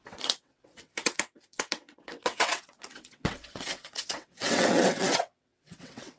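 Packing tape being peeled and ripped by hand off a cardboard box, in a series of short tearing pulls with cardboard scraping and tapping. The loudest is one longer rip lasting about a second, some four and a half seconds in.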